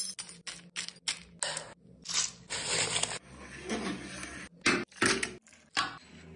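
A run of short kitchen sounds: a metal spoon scraping avocado flesh from its skin and knocking against a ceramic bowl as ingredients go in.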